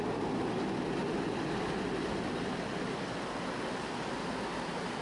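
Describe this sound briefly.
River water running over stones in a shallow, rocky riffle.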